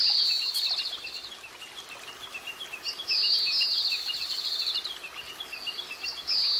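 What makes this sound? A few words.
songbird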